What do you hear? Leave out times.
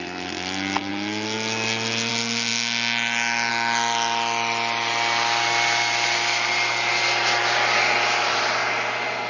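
Desert Aircraft DA50 single-cylinder two-stroke gasoline engine of a giant-scale Top Flite P-51 Mustang model airplane, running in flight and driving its propeller.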